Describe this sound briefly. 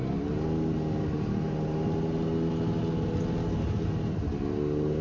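Side-by-side UTV engine under way.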